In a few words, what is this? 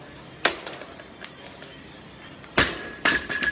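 barbell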